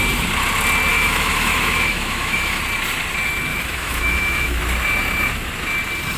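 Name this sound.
tipper truck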